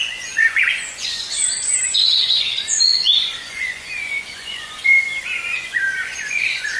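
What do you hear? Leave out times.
Several wild birds chirping and calling at once in short, overlapping phrases.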